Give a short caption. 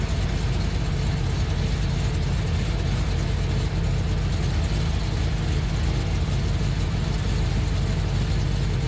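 2017 Chevy SS's 6.2-litre LS3 V8 idling steadily, heard from underneath the car. The engine is left running so the transmission fluid is at operating temperature for the level check.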